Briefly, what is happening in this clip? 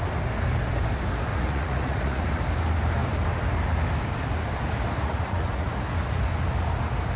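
Steady low rumble with an even hiss over it, unchanging throughout: outdoor background noise with no distinct events.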